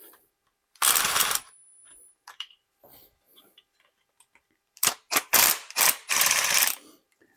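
Cordless quarter-inch-drive power tool with a 10 mm socket running in short bursts to spin nuts off a relay bracket. There is a burst at the start, a longer one about a second in, then several quick bursts near the end.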